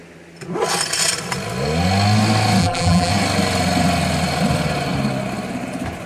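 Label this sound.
outboard motor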